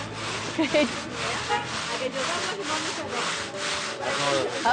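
Hand-made shir yakh: a metal ice-cream cylinder turned back and forth by hand in a bed of crushed ice and salt, grinding and scraping rhythmically at about three strokes a second.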